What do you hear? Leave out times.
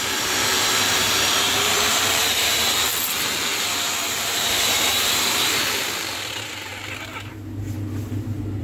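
Hammer drill boring through a stone wall.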